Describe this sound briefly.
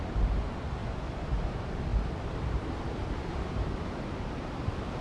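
The glacial Aare river rushing through a narrow limestone gorge: a steady, unbroken noise of fast water, with occasional low thumps.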